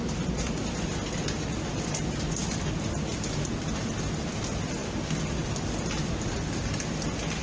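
Steady rain falling: an even hiss with scattered sharp drops ticking through it.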